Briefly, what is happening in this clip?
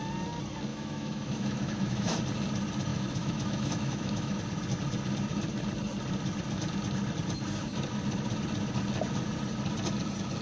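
CTC i3 Pro B Prusa-clone 3D printer printing: its stepper motors and fans make a steady whir as the print head moves, with a few short tones gliding up and down and faint clicks now and then.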